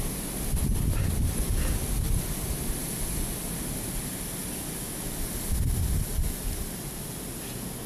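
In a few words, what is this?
dog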